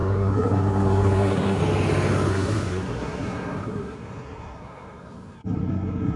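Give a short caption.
Heavy trucks and road trains passing close by on a highway one after another, each engine swelling loud as it goes past, with tyre and wind rush. Three pass.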